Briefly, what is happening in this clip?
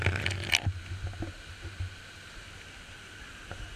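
Waterfall plunging into a pool, a steady rushing roar.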